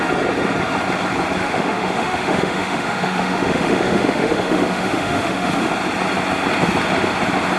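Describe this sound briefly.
Kubota DC-70 rice combine harvester running steadily as it harvests: its diesel engine and threshing machinery make a continuous mechanical din.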